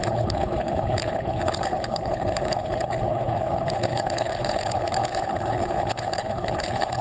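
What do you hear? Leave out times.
Steady riding noise from a mountain bike on a dirt trail, heard on a camera mounted on the bike: wind rushing over the microphone, tyre rumble and small knocks from the bumpy ground.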